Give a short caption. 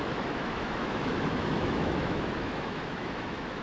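Small ocean waves breaking and washing up over a flat rock shelf at the water's edge.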